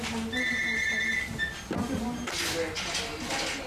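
Low, indistinct voices, with a steady high-pitched tone held for about a second starting about half a second in, then two sharp knocks around the middle.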